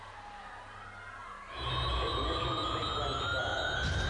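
The soundtrack of a stage dance routine starts about two seconds in: a deep low rumble with a slowly rising siren-like whine over it, after a faint, quiet start.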